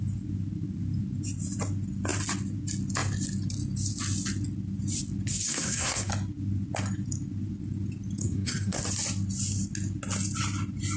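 A Pringles can being handled and opened close to the microphone: short crinkly, tearing rustles, the longest and loudest about six seconds in. A steady low hum runs underneath.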